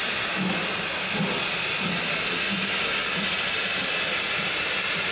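LMS Ivatt Class 2MT 2-6-2T steam tank locomotive standing with steam hissing steadily from it.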